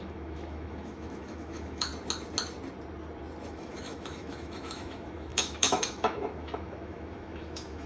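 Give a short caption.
Knife and fork clinking and scraping on a ceramic plate while cutting steak and eating salad.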